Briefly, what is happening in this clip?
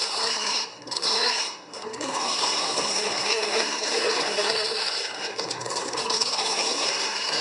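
A gouge cutting a spinning wood blank on a lathe, a dry hissing scrape.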